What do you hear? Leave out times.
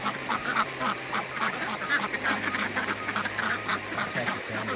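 A flock of domestic ducks, Pekins, khaki Campbells and runners among them, quacking and chattering in many short, overlapping calls while they bathe and splash in a shallow pool of water.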